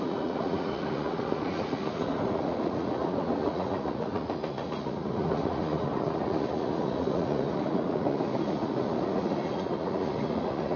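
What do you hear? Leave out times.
Manifest freight train rolling past: a steady, loud rumble of the cars' wheels on the rails.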